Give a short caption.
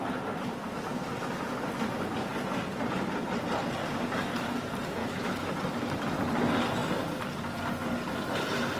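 Komatsu PC228US LC tracked excavator travelling over gravel. Its diesel engine runs steadily under the clank of its steel tracks.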